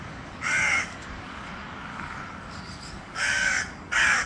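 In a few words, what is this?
crow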